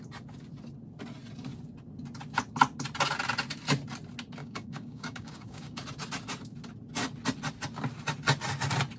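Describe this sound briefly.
Cardboard box and plastic wrap being handled during unboxing: irregular crinkling, scraping and knocks, louder in short clusters, over a steady low hum.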